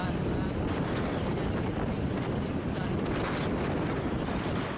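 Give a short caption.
Steady wind rush on the microphone while riding along a city road, with road and engine noise from the surrounding motorcycles and cars underneath.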